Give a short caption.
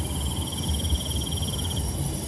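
Night insect chorus: a steady high-pitched trill.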